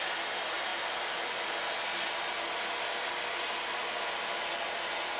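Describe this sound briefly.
A motor-driven appliance runs steadily with a whine over a rush of air.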